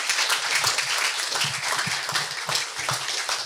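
An audience applauding, many people clapping at once.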